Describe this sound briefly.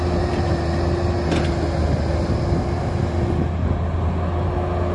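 Caterpillar excavator's diesel engine running as the machine digs soil, with a steady whine that dips in pitch now and then. Scattered knocks and clanks come from the bucket working the ground.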